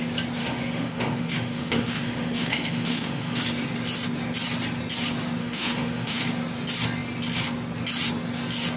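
Hand ratchet swung back and forth to back out a bolt, with a short rattle of pawl clicks on each return stroke, about two a second, starting about a second in and growing louder.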